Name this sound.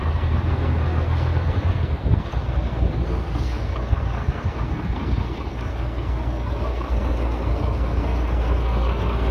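truck engine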